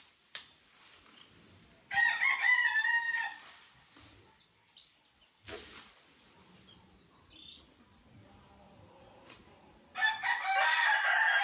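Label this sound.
rooster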